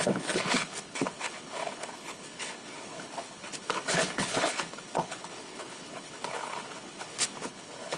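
Small scissors snipping into cardstock, a scatter of short, faint snips with the card rustling as it is handled and turned.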